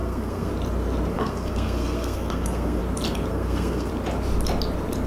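Close-up mouth sounds of eating: wet chewing and lip-smacking with small clicks, over a steady low hum. A louder mouthful comes near the end as another spoonful is taken.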